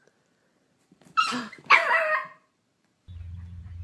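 Small dog barking twice, two sharp calls about half a second apart. A steady low hum follows near the end.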